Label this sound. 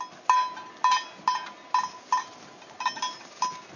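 dog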